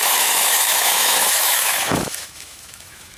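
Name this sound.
chainsaw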